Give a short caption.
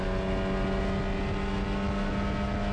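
MGB race car's engine heard from on board, pulling hard under acceleration.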